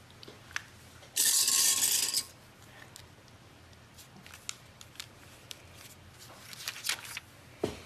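Plastic Lego pieces rattling and clinking against a ceramic bowl as a hand rummages through them, for about a second starting a second in. Scattered small clicks and rustles follow, with a short knock near the end.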